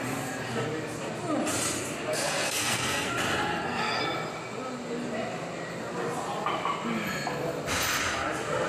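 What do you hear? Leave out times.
A man's forceful, hissing exhales and strained breathing through gritted teeth, repeated irregularly across a heavy set of presses on a plate-loaded incline chest press machine. Occasional metallic clinks and thuds come from the machine and its iron weight plates.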